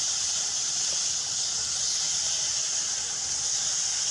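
Chopped onions and green chillies sizzling steadily in hot oil in a large frying pan, being lightly fried so they lose their raw taste.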